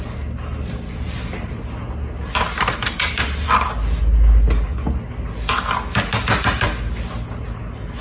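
Light clicks and taps of a metal spoon against kitchen dishes: a few soft taps about three seconds in, then a quick run of about seven sharp ticks near six seconds in.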